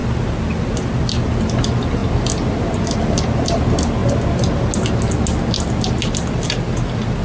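A kitten suckling at its mother cat, making a run of small wet clicks and smacks that come thickest about four and a half to six and a half seconds in.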